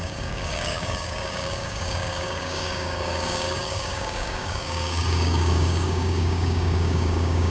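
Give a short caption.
Case IH tractor's diesel engine working under load as it pulls a seed drill across the field.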